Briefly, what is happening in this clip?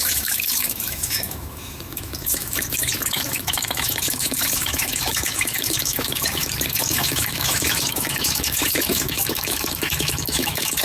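Oranges squeezed by hand, juice dripping and splashing into a bowl in small wet clicks.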